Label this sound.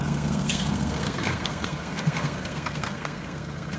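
engine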